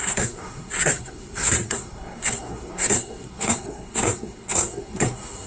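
Scissors snipping through cotton fabric, about ten short cuts at roughly two a second, trimming the excess seam allowance after the first pass of a French seam.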